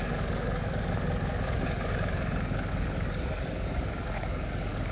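Mitsubishi Delica D:5's 2.2-litre four-cylinder diesel engine running steadily at low revs.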